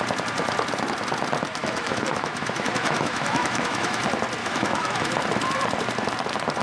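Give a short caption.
Paintball markers firing rapid streams of shots, a dense, nearly continuous crackle of pops.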